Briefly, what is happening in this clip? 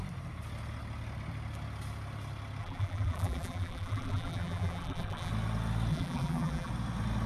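Diesel engine of a 2006 Sterling AT 9500 tandem-axle truck-tractor running steadily as the truck drives slowly around.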